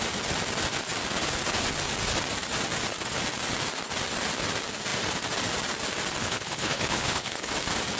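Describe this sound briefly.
Sparkler burning.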